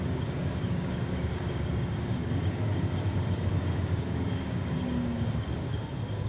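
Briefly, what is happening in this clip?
Scania K340EB coach running at road speed, heard from inside the passenger cabin.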